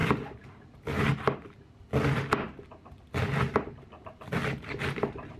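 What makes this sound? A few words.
knife cutting lettuce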